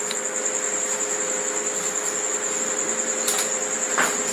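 Steady high-pitched whine with a fainter low hum over room hiss, and a couple of faint clicks near the end.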